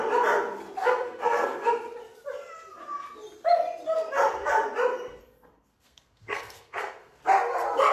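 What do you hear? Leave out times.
Shelter dogs barking in rapid, repeated series.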